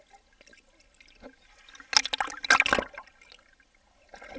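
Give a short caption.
Underwater pool sound as heard by a GoPro below the surface.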